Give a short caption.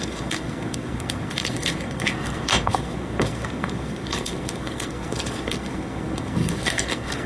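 Optic football trading cards being handled and flipped through: soft sliding and rustling of cards, with scattered sharp clicks and snaps, about a handful of louder ones spread through.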